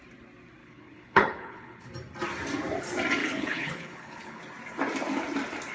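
A sharp clack about one and a half seconds in as the toilet lid is raised, then the toilet flushing: rushing water from about two and a half seconds in that surges twice and eases to a quieter steady run.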